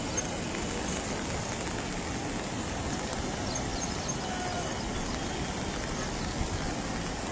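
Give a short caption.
Steady rushing noise of a river in flood, fast brown water running high below an overflowing dam.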